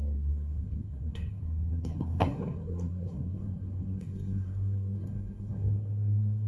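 A few small, sharp clicks and taps of a precision screwdriver and tiny screws against an iPhone 6S's metal frame and charging-port bracket as the screws are driven home, the loudest about two seconds in, over a steady low hum.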